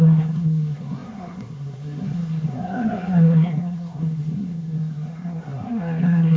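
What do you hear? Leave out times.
Lion roaring.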